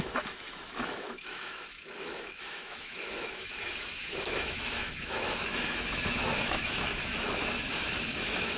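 Mountain bike rolling down dirt singletrack over dry fallen leaves: a rough, continuous tyre and trail noise with a few sharp knocks and rattles from the bike over bumps. It grows louder and steadier from about three seconds in as the bike picks up speed.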